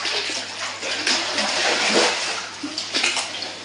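Koi pond water splashing and sloshing irregularly as a person moves about lying in it.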